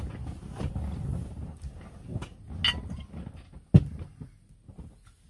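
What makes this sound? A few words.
pouring liquid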